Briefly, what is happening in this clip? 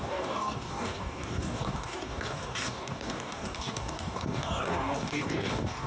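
Pickleball paddles hitting a plastic ball: many sharp, irregular pops from this and the neighbouring courts, over players' voices.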